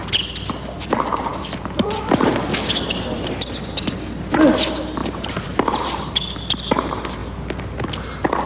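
Tennis rally on a hard court: the ball is struck back and forth by the racquets roughly every second or so, with short high squeaks of tennis shoes between the strikes.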